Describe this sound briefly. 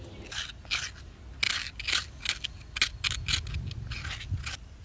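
A knife cutting into a raw purple kohlrabi, making crisp crunching cuts.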